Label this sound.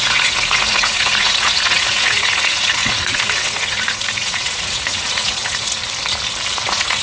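frying food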